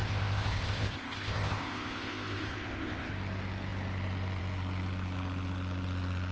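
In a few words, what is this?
tractor engine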